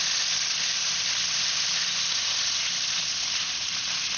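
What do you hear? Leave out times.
Slices of duck sizzling in their own rendered fat in a frying pan, with metal tongs clicking against the pan as the slices are turned.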